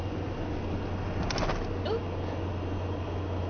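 Steady engine and road drone heard from inside a moving car's cabin at motorway speed, with a brief clatter about a second in.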